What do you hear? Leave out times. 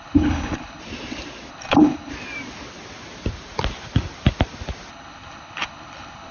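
Irregular sharp clicks and light taps of hand work: a small chrome nail-clipper-style cutter snapping shut as it trims the excess ends of thick nylon fishing line at a knot, along with small tackle being handled on a tabletop.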